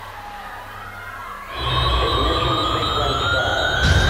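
The soundtrack of a stage dance routine starts about two seconds in: a deep low rumble with a slowly rising siren-like whine over it, after a faint, quiet start.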